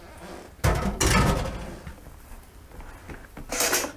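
Metal kitchen utensils and cookware clattering on a countertop. There are two loud knocks with ringing about a second in, then a brief quicker clinking near the end as metal tongs and utensils are gathered up.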